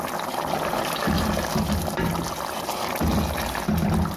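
Beef curry bubbling in hot oil in a pot while a wooden spoon stirs it, with a few sharp knocks and scrapes of the spoon against the pot.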